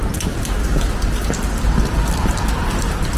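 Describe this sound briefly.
Light rain falling, with many scattered drops ticking sharply over a low steady rumble.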